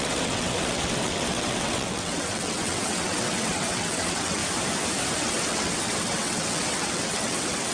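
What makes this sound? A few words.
floodwater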